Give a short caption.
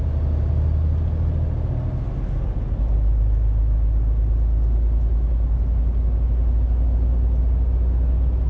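MAN TGX 470 truck's straight-six diesel engine running under way, heard from inside the cab as a steady low drone over road noise. Its low note steps up or down several times, with a few brief dips in level.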